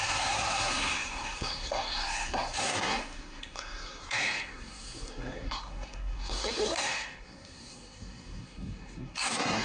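Four-thread overlock sewing machine running steadily, then stopping about one and a half seconds in. After that come scattered short knocks and rustles of hands handling the elastic tape and the tape feeder.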